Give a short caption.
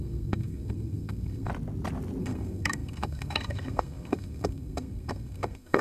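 Stone picks, hammers and antler tools striking and chipping at flint-bearing rock while a nodule is quarried out.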